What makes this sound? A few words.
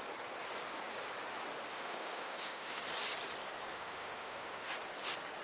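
insects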